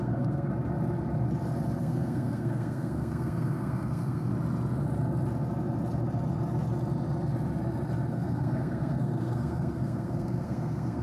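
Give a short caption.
Steady low mechanical rumble with a faint even hum.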